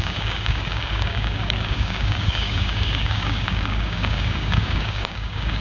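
Light rain pattering close to the microphone, with a low wind rumble underneath and one sharp tap about five seconds in.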